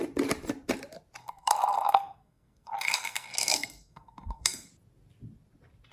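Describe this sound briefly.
Slime, foam beads and crumbs being poured and sprinkled from plastic cups into a glass dish of slime: irregular crackling and rustling bursts with small clicks.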